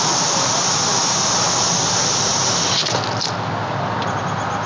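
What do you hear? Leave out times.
Lawn sprinkler head spraying water with a steady high hiss.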